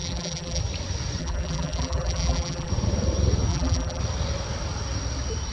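Outdoor background noise: a steady low rumble with a constant high-pitched insect drone running through it.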